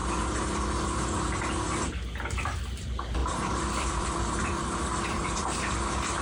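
LG front-loading washing machine running a TurboWash wash cycle: a steady low drum-motor hum with a whine over it, and water sloshing and dripping inside the drum. The whine stops about one and a half seconds in and comes back about a second and a half later.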